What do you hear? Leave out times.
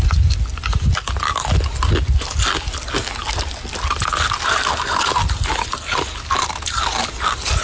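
Icicles being bitten and chewed.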